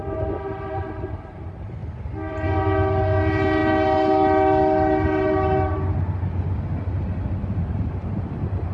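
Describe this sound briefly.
Union Pacific freight locomotive's air horn sounding a chord.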